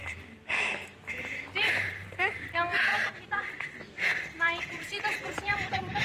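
Speech only: people's voices talking while walking, in words too unclear to make out, with a few breathy bursts.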